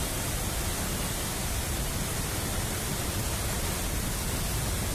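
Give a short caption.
Waterfall crashing onto rocks at close range: a loud, steady, unbroken rush of falling water, heavy in the low end.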